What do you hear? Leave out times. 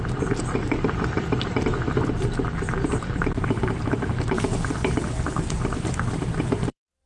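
Rice boiling over in a clay donabe pot: starchy foam bubbling and popping around the lid in a steady crackle of many small pops.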